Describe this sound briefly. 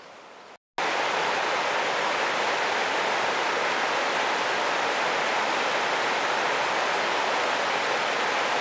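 River rapids, a loud steady rush of white water over rocks.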